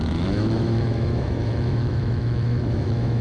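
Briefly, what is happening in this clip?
The engine and propeller of a Senior Telemaster RC model plane running at high power in flight, a steady loud drone.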